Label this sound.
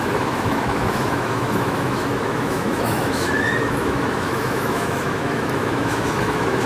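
background noise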